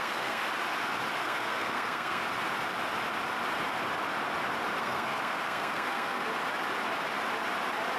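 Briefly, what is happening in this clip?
Heavy downpour of rain: a loud, steady hiss that does not let up.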